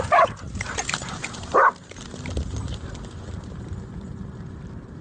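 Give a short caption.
Dogs splashing through shallow water.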